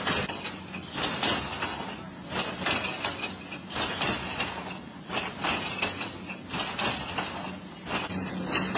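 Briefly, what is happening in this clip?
Hexagonal wire netting machine running as it twists coated wire into mesh: a dense, irregular metallic clatter and knocking over a steady low hum.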